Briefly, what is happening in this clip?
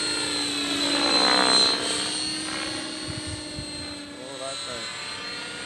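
Outrage Fusion 50 electric RC helicopter flying passes overhead, its main rotor governed at about 1,950 rpm, driven by a Scorpion 4025-630kv motor.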